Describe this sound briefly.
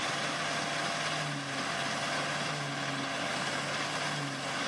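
Dronningborg Dania D950 combine harvester running steadily while cutting and threshing barley.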